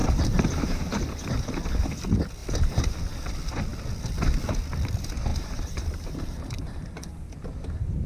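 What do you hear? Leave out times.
Mountain bike riding down a dirt trail: wind on the microphone and tyre rumble over the ground, with frequent clicks and rattles from the bike.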